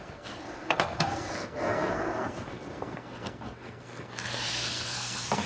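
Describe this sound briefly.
Kitchen handling sounds: light clicks and knocks of utensils and trays being moved on a countertop.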